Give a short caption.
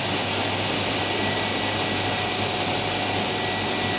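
Heidelberg GTO four-colour offset printing press running: a steady mechanical rush and hum with a faint constant high tone.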